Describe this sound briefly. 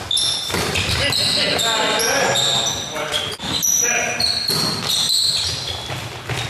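A basketball bouncing and knocking on a hardwood gym floor during play, with repeated short high squeaks and players' voices calling out, echoing in a large hall.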